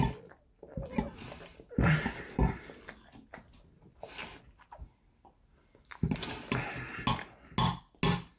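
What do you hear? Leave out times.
Knife and spoon clinking and scraping on a plate, with close-up chewing and lip-smacking between the strokes.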